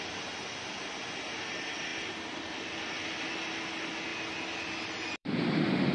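Freight train of tank wagons rolling past, a steady rumble with a faint hum. About five seconds in it cuts off abruptly and a louder, deeper rumble takes over.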